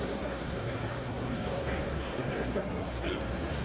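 Airbrush spraying paint with a steady hiss of air, the hiss cutting out briefly twice about three seconds in as the trigger is let off.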